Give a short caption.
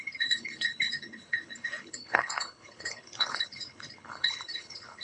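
A small bell jingling on and off in quick runs at one steady pitch, with short brushy crackles in between.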